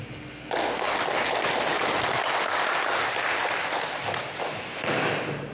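Audience applauding. The clapping starts suddenly about a second in, swells once more near the end and dies away.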